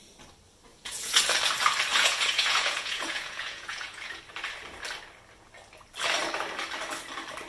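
Distilled water poured from a plastic jug into a bowl of soapy keycaps, splashing and filling. It starts about half a second in, eases off, and picks up again briefly near the end.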